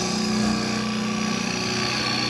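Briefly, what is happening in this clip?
Wood lathe spinning a wet-wood blank at about 1800 RPM while a 12 mm square carbide cutter scrapes into its face in rough turning. A steady motor hum sits under a rasping cutting noise that swells and eases as the tool is pushed in and drawn back.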